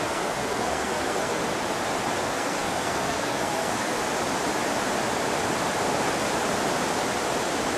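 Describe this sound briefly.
Fast-flowing floodwater of the Guadalupe River rushing and churning around half-submerged tree trunks: a steady, unbroken rush of water.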